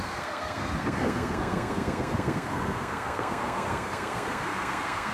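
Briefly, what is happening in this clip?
Fire engine responding through street traffic, its engine and road noise heard as it pulls away, with a faint siren wailing slowly up and down. Wind buffets the microphone in low gusts.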